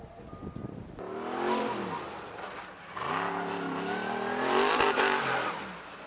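Off-road racing buggy's engine revving hard under acceleration, its pitch climbing and falling with the throttle in two runs, the second longer and louder. For the first second, a reversing alarm beeps on and off.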